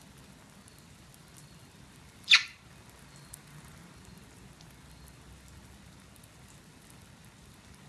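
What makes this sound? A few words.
parrot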